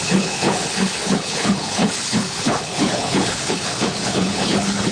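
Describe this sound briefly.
Double-headed steam train led by GWR City class 4-4-0 No. 3717 'City of Truro' approaching and passing.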